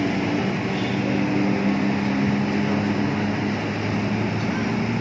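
A steady low engine hum with background noise.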